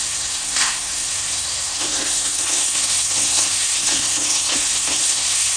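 Chopped bottle gourd and chickpeas sizzling in hot mustard oil in a steel kadai while a spatula stirs them. There is one tap about a second in. The sizzle grows louder about two seconds in as the stirring turns the pieces over.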